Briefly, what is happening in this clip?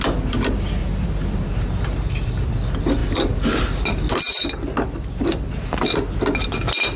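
Adjustable steel wrench and brass water valve in a bench vise clinking and scraping as the valve is worked and unscrewed from its fitting: irregular metal clicks and taps in several bunches.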